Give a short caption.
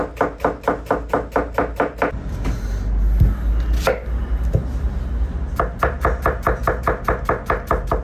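Kitchen knife chopping peeled onions on a wooden cutting board: quick, even strokes of the blade through the onion onto the wood, with a few short pauses.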